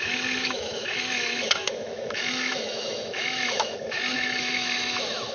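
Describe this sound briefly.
Huina RC excavator's small electric motors and gearboxes whining as the boom, arm and bucket move, the tone stepping on and off as each movement starts and stops, with scattered clicks.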